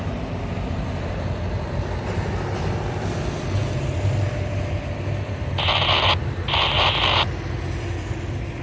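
Double-stack intermodal freight train rolling past, with a steady rumble of wheels on rail. Two short bursts of hiss cut in and out sharply about five and a half and six and a half seconds in.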